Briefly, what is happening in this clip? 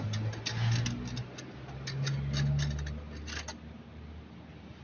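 Irregular metallic clicks and clinks of tools and parts being worked in a car's engine bay while a new drive belt is fitted, over a low hum.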